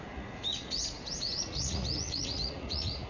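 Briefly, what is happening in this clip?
A small songbird chirping.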